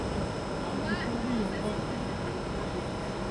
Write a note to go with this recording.
"Place de la Gare, Grenoble, evening curfew in the time of COVID19": Soundscape. Chapter 172-bis (add on august 18 2022) of Ascolto il tuo cuore, città. I listen to your heart, city, Thursday, June 3rd, 2021: recording from hotel room window in front of the Grenoble railway station during evening curfew. Almost than one year and four months after emergency disposition due to the epidemic of COVID19. Start at 9:31 p.m. end at 9:52 p.m. duration of recording 21’20”